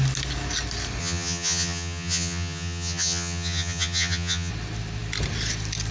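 Small metallic clicks and scrapes as a flat pry tool works under the gasket between a power steering pump's cover and its housing, lifting the gasket away. A steady low hum runs underneath.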